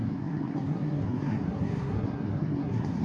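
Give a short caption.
Cabin sound of a 2015 Gillig 29-foot hybrid bus under way: its Cummins ISB6.7 diesel and Allison H 40 EP hybrid drive running steadily over road noise.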